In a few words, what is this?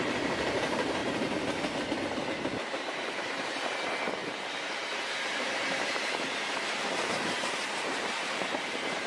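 freight train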